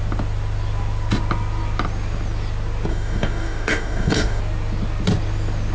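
About eight sharp, irregularly spaced clicks, the four loudest in the second half, over a steady low hum.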